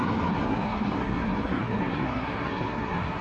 Soundscapes > Urban
Distant sounds of cars on a highway and a semi-distant decelerating tram. Recorded with the default device microphone of a Samsung Galaxy S20+